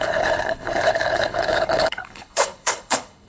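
A long slurp of an iced drink through a straw, steady with a brief break about half a second in, stopping about two seconds in; then three short sharp sounds in quick succession.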